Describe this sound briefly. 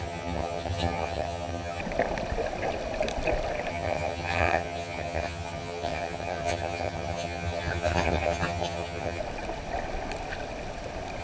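Underwater ambience picked up by a submerged camera.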